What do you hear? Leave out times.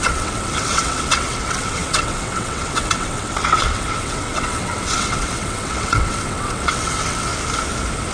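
Scattered sharp clicks and scrapes of a stick and gloved hands clearing soil and leaf litter, over a faint, steady high-pitched whine.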